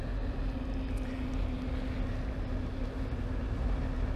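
Inmotion electric unicycle's hub motor running at a steady pitch while cruising at about 30 km/h, over a low steady rumble of riding noise.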